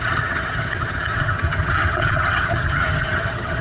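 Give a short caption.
Downhill mountain bike rolling off over loose gravel and onto tarmac: tyres crunching on the stones and the bike rattling.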